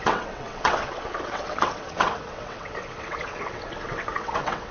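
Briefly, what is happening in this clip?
Spatula stirring chicken pieces through wet masala in a metal pot. It knocks and scrapes against the pot at irregular moments over the wet, bubbling sound of the curry.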